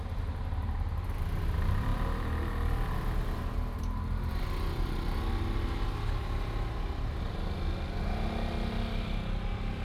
中正路69號, Nanzhuang Township - heavy locomotives
Next to the road, Holiday early morning, Very heavy locomotives on this highway, Binaural recordings, Sony PCM D100+ Soundman OKM II